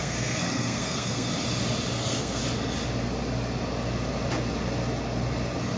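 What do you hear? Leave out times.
Hose-fed steam iron pressing wool suit trousers: the iron slides over the cloth against a steady mechanical hum.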